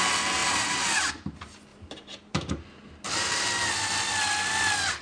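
Black+Decker cordless screwdriver driving the screws of the dishwasher circulation pump's retaining clip: two runs of motor whine. One ends about a second in and the other starts a little after three seconds. The pitch sags just before each run stops.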